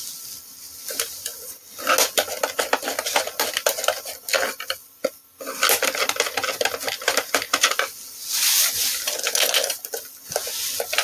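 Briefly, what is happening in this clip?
A plastic clock-radio case being worked at and pried with a screwdriver: irregular clicks, taps and scrapes of plastic and metal.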